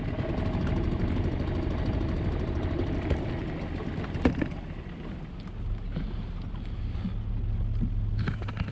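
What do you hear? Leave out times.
Small boat motor running steadily with a low hum, holding the inflatable boat against wind-driven waves, with occasional sharp knocks.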